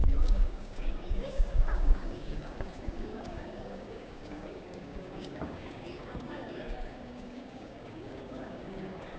bilbao santiago cathedral
In front of the cathedral of bilbao. Cold and windy sunday.
Bilbao, Biscay, Spain